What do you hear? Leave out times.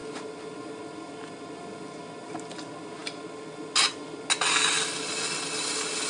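Electric pottery wheel humming steadily as it spins.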